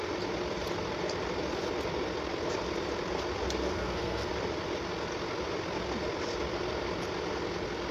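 A steady mechanical hum and rush at an even level, with a few faint light clicks.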